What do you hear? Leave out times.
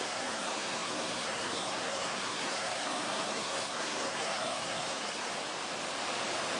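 River water rushing and churning over rocks in small rapids and cascades, a steady, loud, even rush.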